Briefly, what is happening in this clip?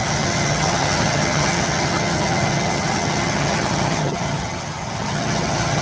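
A combine harvester cutting corn and a John Deere tractor pulling a grain cart, their diesel engines and threshing machinery running steadily and loudly.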